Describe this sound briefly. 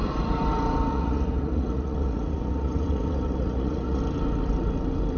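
Steady low rumble with a constant hum, as of a parked car idling, heard from inside its cabin.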